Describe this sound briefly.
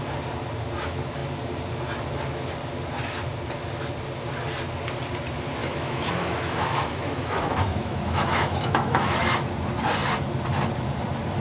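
Twisted glutinous-rice doughnuts sizzling and bubbling in a deep fryer of hot oil.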